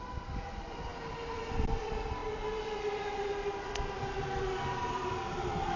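E231 series electric train arriving and slowing: its traction motors give a whine of several tones that slowly falls in pitch, over the rumble of wheels on rail. There is a burst of low rumble about one and a half seconds in and a single sharp click about three and a half seconds in.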